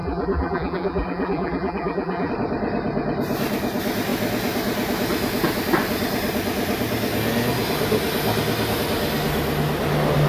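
A motor or engine running steadily with a fast, even pulse, its low hum growing a little louder near the end.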